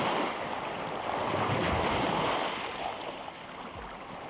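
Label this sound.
surf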